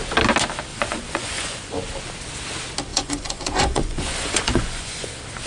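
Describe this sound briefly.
Scattered light clicks and ticks of Eurorack patch cables being handled, their 3.5 mm jack plugs pushed into panel sockets.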